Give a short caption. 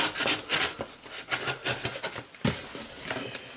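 Folding knife slitting packing tape along the seam of a cardboard box: repeated scraping and rasping of the blade through tape and cardboard, with a few sharp clicks.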